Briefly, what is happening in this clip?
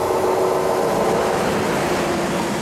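Electric passenger train passing close by, a locomotive hauling a line of coaches over the rails.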